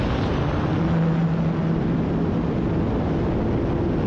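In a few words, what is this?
RC airplane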